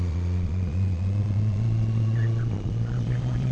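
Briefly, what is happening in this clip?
Motorcycle engine running under way, heard from the bike with wind noise on the microphone.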